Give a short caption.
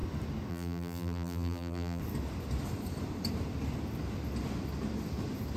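Autorack freight cars rolling past: a steady low rumble of steel wheels on rail, with a few faint clicks.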